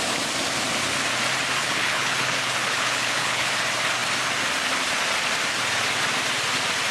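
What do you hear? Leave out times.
Steady rushing, splashing water noise from a shallow cement tank packed with baby catfish, like a stream or heavy rain.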